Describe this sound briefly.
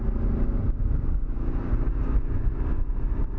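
A car's engine hum and tyre road noise at highway speed, heard inside the cabin: a steady low rumble.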